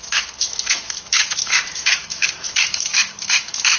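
Garlic salt shaken from a shaker over squash pieces: a quick, irregular run of short, hissy rattling shakes, several a second.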